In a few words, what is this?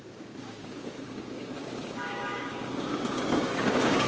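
vehicle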